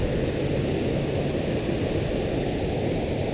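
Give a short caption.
Water pouring over a low dam spillway: a steady rushing roar.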